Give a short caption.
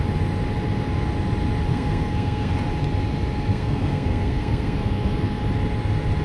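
Airliner cabin noise in flight: a steady roar of engine and airflow, strongest in the low end, with a thin steady whine over it.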